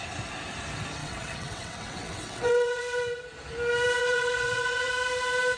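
Steam locomotive whistle giving two blasts, a short one then a longer one, over the running noise of a passing train.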